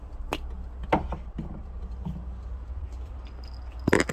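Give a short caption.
Handling of a countertop air fryer: scattered knocks, clicks and clatter of its basket and body being moved and its timer dial being turned.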